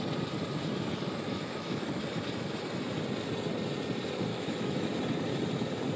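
Steady engine rumble and wind noise of the motor vehicles following a cycling race, picked up by the live broadcast sound, with a faint steady high whine.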